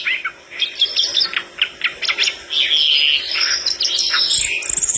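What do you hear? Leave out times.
Caged brown-chested jungle flycatcher (sikatan londo) singing continuously in varied, rapid chattering phrases and trills.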